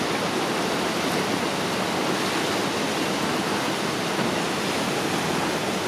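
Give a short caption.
Steady rushing of the Rhine Falls and the churning white water in the basin below it.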